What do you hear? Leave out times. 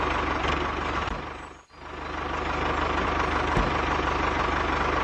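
Tractor engine running steadily with a fast, even firing rhythm.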